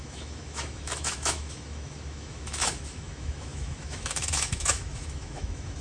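Short rustles and clicks of an ARB roll-out awning's fabric and aluminium frame being handled, scattered through, with a cluster about four to five seconds in, over a steady low hum.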